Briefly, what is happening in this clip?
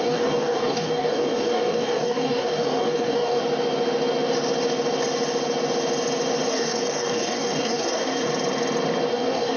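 Wood lathe running with a steady motor hum while a turning tool cuts the spinning cherry blank.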